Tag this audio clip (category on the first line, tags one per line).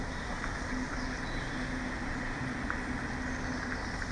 Soundscapes > Nature
Dendrophone
field-recording
modified-soundscape
natural-soundscape
raspberry-pi
sound-installation
soundscape
weather-data